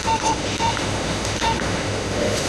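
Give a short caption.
Phone keypad being dialed.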